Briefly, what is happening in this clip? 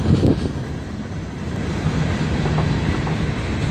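Freight train cars rolling past close by: a steady rumble of steel wheels on rail.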